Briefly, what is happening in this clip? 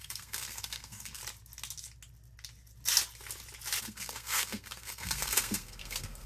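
Foil wrapper of a Panini Spectra football card pack crinkling and tearing as it is handled and ripped open. The sound is faint and scattered.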